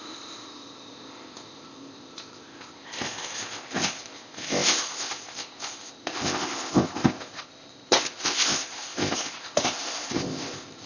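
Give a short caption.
Rummaging through dumpster rubbish.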